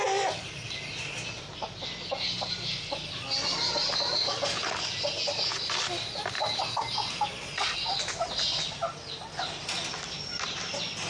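Birds calling around: short, scattered calls and chirps, one lower call about half a second in, with a few clicks over a faint steady low hum.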